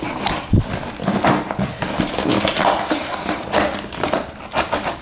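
Corrugated cardboard shipping box being opened by hand, its flaps pulled up and bent back, with rustling, scraping and crackling of the cardboard and a low thump about half a second in.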